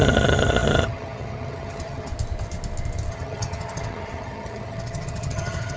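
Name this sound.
keyboard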